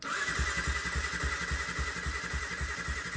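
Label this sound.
motorcycle starter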